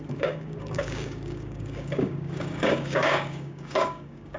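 Clear plastic bag crinkling and rustling as a boxed welding inverter is handled and pulled out of its cardboard carton, in several short bursts, loudest about three seconds in.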